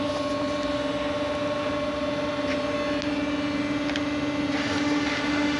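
Titan SC 22 CNC vertical turret lathe running with a steady hum, with a few sharp clicks from its control panel keys and short bursts of hiss near the end.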